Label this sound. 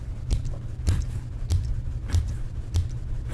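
clicks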